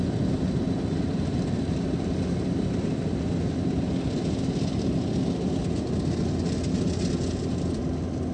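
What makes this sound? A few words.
combine harvester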